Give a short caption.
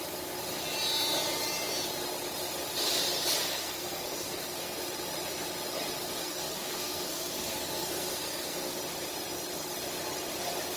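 Thermwood five-axis CNC router running: a steady machine hum with several constant tones from the spindle and its drives.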